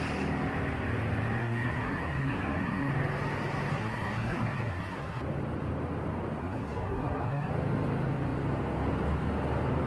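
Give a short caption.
Steady low rumble and hiss of outdoor background noise.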